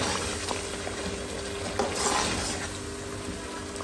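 Chicken, tomato and yogurt masala frying in a stainless-steel karahi and being stirred with a metal spoon: a steady sizzle with the spoon scraping through it. The spoon knocks sharply against the pan once about two seconds in.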